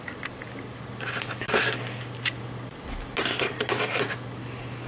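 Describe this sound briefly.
Samsung YP-T10 MP3 player handled on a wooden table.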